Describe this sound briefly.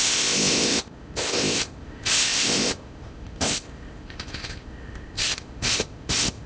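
Airbrush spraying paint onto a crankbait lure in separate bursts of air hiss.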